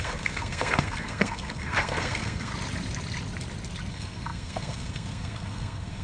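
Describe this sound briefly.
Monkeys swimming and splashing in shallow river water.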